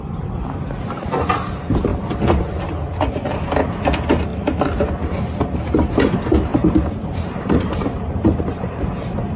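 Scattered light clicks and rustles of cats moving about a wire pet cage and bedding as they are stroked by hand, starting about half a second in and busiest a little past the middle.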